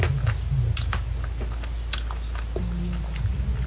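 Someone eating ice cream off a metal spoon: soft, irregular clicks and mouth smacks, a dozen or so spread across a few seconds.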